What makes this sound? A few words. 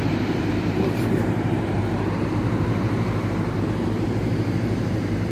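jet airliner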